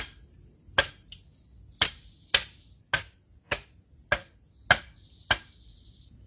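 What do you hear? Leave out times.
A machete blade scraped back and forth on a stone in four quick rasping runs, being sharpened.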